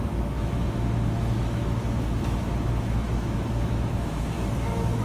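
Hankyu 9000-series electric train standing at the platform, its on-board equipment giving a steady low hum over a low rumble.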